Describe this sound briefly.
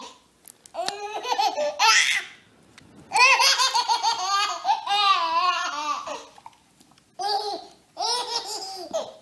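A baby's belly laughter: repeated high-pitched, rising-and-falling bursts with short breaths between them.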